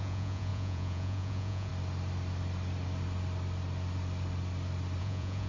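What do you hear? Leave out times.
Cessna O-2A's piston engine droning steadily, heard inside the cockpit in flight.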